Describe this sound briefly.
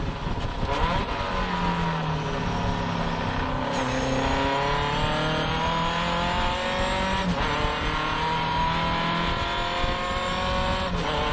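Triumph vintage race car's engine at racing revs, heard from the open cockpit with wind rushing past.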